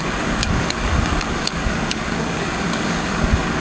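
Small tactile push buttons on a breadboard clicking as they are pressed to steer a game, about seven sharp clicks at irregular intervals over a steady background hiss.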